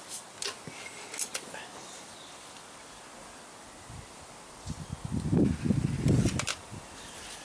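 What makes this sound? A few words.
air rifle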